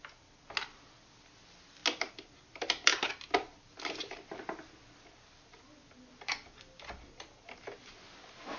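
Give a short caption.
Plastic filament feed tubes being handled and pushed into their push-fit connectors on a 3D printer's filament system: irregular light clicks and rustles, with a few louder clatters.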